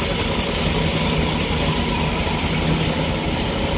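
Heavy construction-machinery engine running steadily at idle, a constant low hum with no change in speed.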